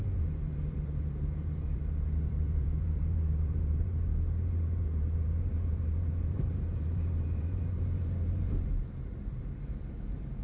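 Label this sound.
car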